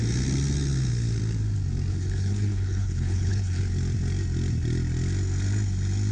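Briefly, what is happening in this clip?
Quad ATV engine running under throttle as the ATV drives through shallow muddy floodwater.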